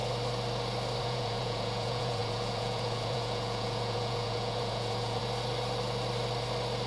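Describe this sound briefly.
Steady hum of a running electric motor, such as the fan of a hobby spray booth or an airbrush compressor, with an even whirring hiss over it.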